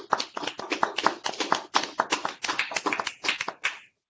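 Several people clapping out of step over a video call, a quick uneven patter of hand claps that stops at the very end.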